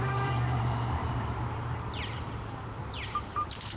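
Downtown street ambience: traffic rumble that fades about a second in, a brief pitched tone at the start, then short high chirps repeating about once a second and a few sharp clicks near the end.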